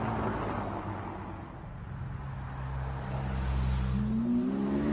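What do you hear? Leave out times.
Lamborghini Aventador V12 revving and accelerating away, its pitch climbing in two strong pulls with a steady spell between.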